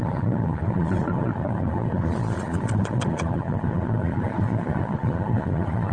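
Car engine idling, heard from the footwell inside the cabin as a steady low hum, with a few faint clicks in the middle.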